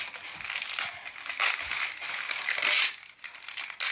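Wrapping paper crinkling and rustling as a layer is unwrapped from a gift, in irregular handling noises with a louder burst about three seconds in.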